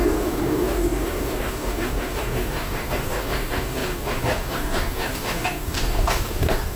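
Kittens playing on a cat tower: a run of faint quick clicks, about four a second, builds to a few louder knocks near the end, over a steady low hum.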